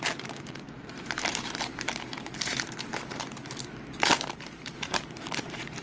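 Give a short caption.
Foil-lined trading-card pack wrapper crinkling and crackling in the hands as it is twisted and opened, in irregular bursts.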